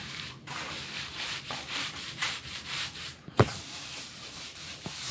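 Mason's hand float scraping over wet concrete in repeated strokes as he smooths a fresh floor slab, with one sharp knock about three seconds in.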